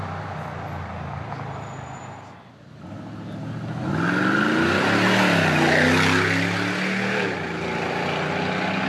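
Mansory-tuned Mercedes G500's V8 engine running as the car drives off. After a short dip, it accelerates with the revs rising and falling twice, then settles into a steady run.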